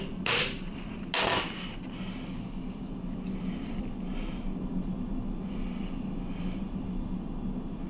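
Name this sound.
glass breaking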